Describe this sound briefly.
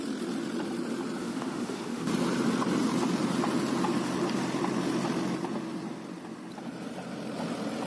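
A Mahindra 575 DI tractor's four-cylinder diesel engine running steadily while it pulls a rotavator through flooded paddy mud.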